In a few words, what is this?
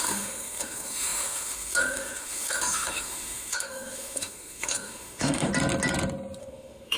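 frying pan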